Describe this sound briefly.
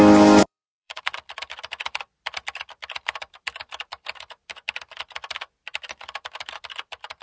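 Typing on a computer keyboard.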